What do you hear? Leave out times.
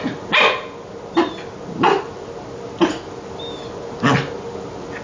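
Small white curly-coated dog giving a string of short, sharp barks.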